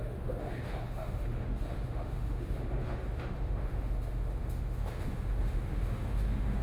萬華夜市, Wanhua District, Taipei City - in the restaurant